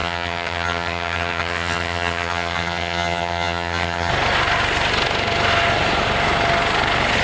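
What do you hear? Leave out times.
Aérospatiale SA365N1 Dauphin helicopter running on the ground with its rotor turning while taxiing before take-off.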